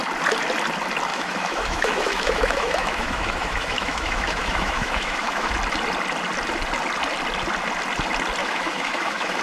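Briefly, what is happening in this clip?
Shallow creek water running steadily over stones, with water swirling and sloshing in a plastic gold pan as it is panned.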